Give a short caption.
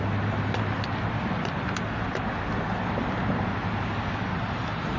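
Low steady rumble of an approaching Norfolk Southern freight train's diesel locomotive mixed with road traffic noise.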